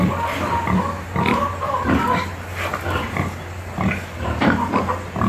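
Pigs grunting at close range, a run of short, irregular grunts from several animals.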